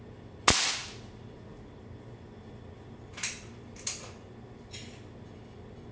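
An air rifle firing a pellet: one sharp crack about half a second in, with a short ringing tail. Two fainter clicks follow about three seconds later, then a third, fainter still.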